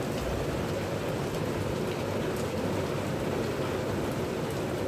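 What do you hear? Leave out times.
Heavy rain falling steadily, an even hiss with no let-up, with runoff water pouring off a roof edge.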